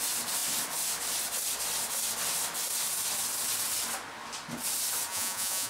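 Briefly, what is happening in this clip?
A 4-inch paint roller loaded with wet paint rolling up and down over primed vinyl wallpaper.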